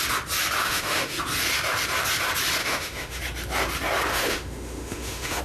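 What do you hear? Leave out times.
Blue shop paper towel rubbed over a wet oil-painted stretched canvas to blend the paint.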